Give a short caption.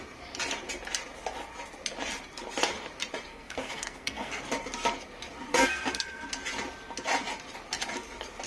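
Chopsticks clicking and tapping against eggshells and a stainless steel tray as steamed eggs are turned while they roast over the burner: irregular light clicks.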